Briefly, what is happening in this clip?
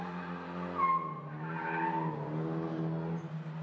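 Several different car engines in turn, revving and accelerating with their pitch rising and falling.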